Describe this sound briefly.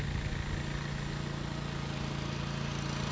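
Scag zero-turn mower engine running while towing a plug aerator across a lawn.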